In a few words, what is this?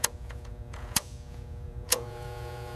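computer keyboard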